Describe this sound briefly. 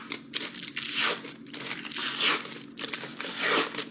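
The paper wrapper of a tube of refrigerated pizza crust dough being torn and peeled off in strips, a run of tearing and crinkling.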